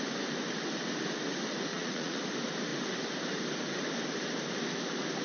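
Mountain stream running over rocks and a small cascade: a steady, even rush of water.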